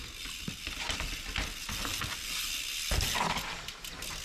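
Mountain bike clattering over rough, rocky trail ground: irregular clicks and knocks, with a heavier thump about three seconds in.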